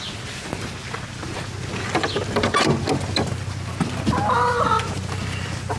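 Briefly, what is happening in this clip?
Chickens clucking inside a barn as its wooden door is opened.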